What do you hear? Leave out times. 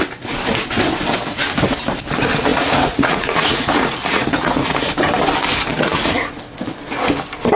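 Two dogs tearing and chewing a cardboard box, with steady ripping and rustling of cardboard.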